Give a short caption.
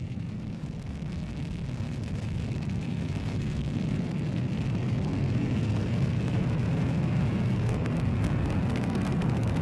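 Delta IV Heavy rocket's three RS-68A main engines at liftoff and climb-out.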